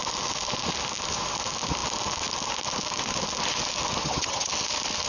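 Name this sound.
frying pan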